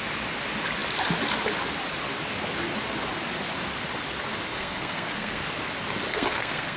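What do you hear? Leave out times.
Fish being handled in a fabric landing net on the bank: a few brief rustles and scuffs.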